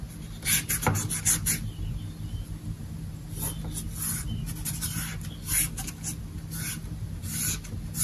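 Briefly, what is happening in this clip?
Paintbrush scrubbing oil paint onto a painting board in faint, scratchy strokes that come in short clusters, over a low steady hum.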